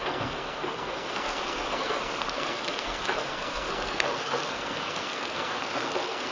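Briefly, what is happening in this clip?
Burger patties sizzling in oil on a cast-iron griddle over a wood fire, a steady hiss dotted with small crackles.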